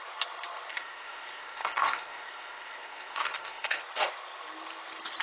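Chopsticks and a plastic colander clicking and knocking against a dish as food is tipped out, a run of light sharp clicks and clinks. The loudest knocks come about two seconds in and around four seconds, with a quicker patter of small clicks near the end.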